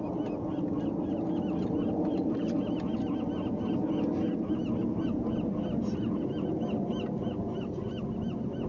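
Fishing reel being cranked steadily while fighting a fish, squeaking about three to four times a second, over a steady low rumble of wind and water.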